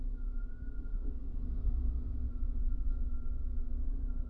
contact microphones on the iron wires supporting the construction of concert hall. low frequencies!